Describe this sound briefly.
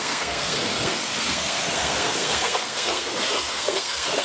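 Pressure washer spraying a high-pressure jet of water onto a car's wheel and body panels: a loud, steady hiss.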